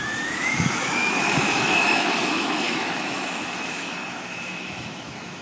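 Two RC trucks, a Traxxas Slash and a Rustler, racing past: a high motor whine that rises in pitch over the first second or so, is loudest about two seconds in, then fades as they drive off.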